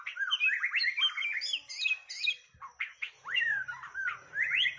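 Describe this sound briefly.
White-rumped shama (murai batu) singing in bouts of rapid, varied whistles and chattering notes that sweep up and down, with short pauses between phrases.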